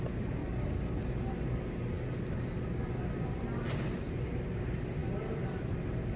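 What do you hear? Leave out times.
Steady low background hum of a restaurant room.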